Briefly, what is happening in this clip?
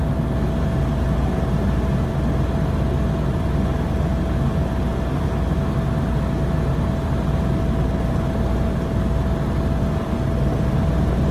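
Tour helicopter in level flight: a steady, loud rotor and engine rumble with a thin, high whine held on one note throughout.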